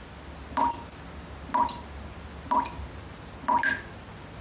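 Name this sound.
dripping tap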